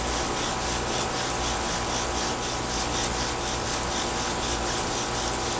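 Bow drill in use: the spindle rubbing and squeaking in the hearth board's notch as the bow saws back and forth in a quick, even rhythm. Likely a cottonwood set, worked in the early warm-up strokes before pushing for an ember.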